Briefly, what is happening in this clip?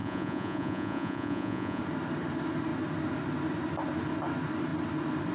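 Metal spatula scraping and clinking against a wok while stir-frying rice vermicelli.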